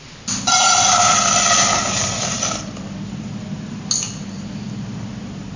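Sugar being poured into a metal saucepan, the dry granules hissing and rattling against the pan, which rings, for about two seconds. After that a steady low hum from the cooktop under the pan, with one short tick.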